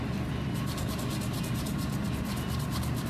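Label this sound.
cloth rubbing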